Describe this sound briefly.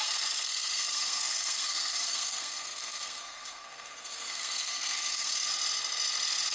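Easy Wood Tools Easy Finisher's carbide cutter making finish cuts on a spinning hackberry disk on a wood lathe: a scraping hiss of the cut that swells and eases in two stretches.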